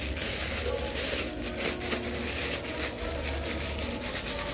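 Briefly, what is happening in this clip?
Thin plastic bag crinkling and rustling in irregular crackles as soft avocado-and-flour bait dough is squeezed and kneaded inside it by hand, over a steady low hum.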